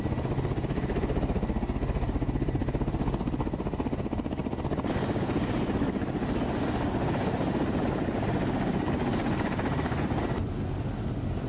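Kamov Ka-52 attack helicopter on the ground with its coaxial rotors and turboshaft engines running: a steady rapid blade chop under a thin high turbine whine. The sound changes abruptly twice, near the middle and near the end.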